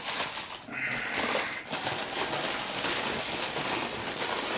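Plastic packaging crinkling and rustling steadily while it is handled and pulled away during unboxing.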